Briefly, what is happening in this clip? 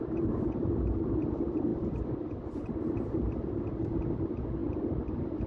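Steady road and engine noise of a car cruising on a highway, heard from inside the cabin, with a low rumble underneath.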